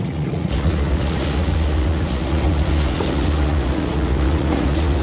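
Fishing boat's engine running with a steady low rumble under wind and sea noise, starting about a second in.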